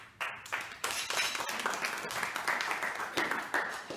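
A small group clapping and applauding, building about a second in and going on for about three seconds.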